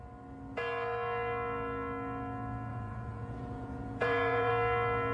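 A large bell tolling, struck twice, about half a second in and again some three and a half seconds later. Each stroke rings on long, over a steady low rumble.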